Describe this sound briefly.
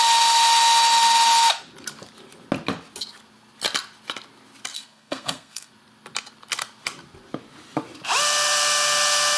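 Cordless drill-driver spinning, driving an M3 screw into a 3D-printed plastic part.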